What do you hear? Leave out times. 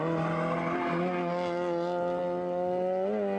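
Hillclimb race car's engine going through a hairpin.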